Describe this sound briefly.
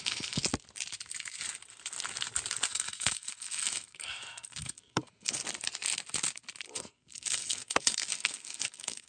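Plastic shrink-wrap crinkling and tearing as it is worked off a CD jewel case by hand. It comes in irregular rustling bouts, with a few sharp clicks from the case.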